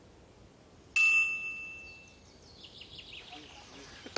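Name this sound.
knocking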